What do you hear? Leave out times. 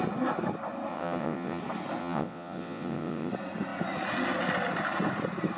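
Diesel engines of a Shantui crawler bulldozer and a wheel loader running under load as they push rock, with scattered knocks and clatter of rock against the blade and bucket.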